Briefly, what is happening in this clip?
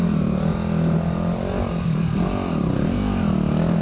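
Dirt bike engine running at low revs over rock, its pitch rising and falling as the throttle is worked, with a few brief knocks.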